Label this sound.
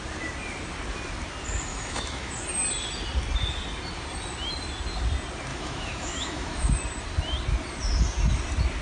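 birds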